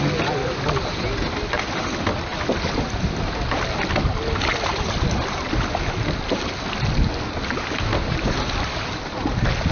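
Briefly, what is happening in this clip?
Wind buffeting the microphone over water noise aboard a Venetian rowing boat under way.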